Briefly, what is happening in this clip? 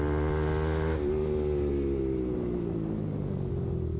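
Bajaj Pulsar 200NS single-cylinder engine running through an Akrapovic exhaust with its muffler removed, very loud. It revs up and falls back several times as the bike accelerates and shifts on the move.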